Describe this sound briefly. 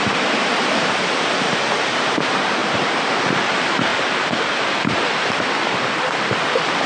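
Steady rush of falling water, with irregular sharp ticks and small splashes scattered through it.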